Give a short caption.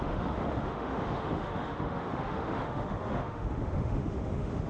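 Steady wind noise buffeting a GoPro Hero 3+ Black's microphone, heavy and rumbling, with surf breaking below mixed in.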